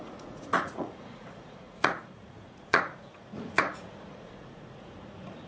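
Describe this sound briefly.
Kitchen knife cutting through garlic cloves onto a wooden cutting board.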